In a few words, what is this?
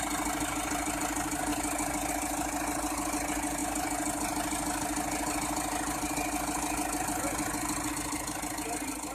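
tractor engine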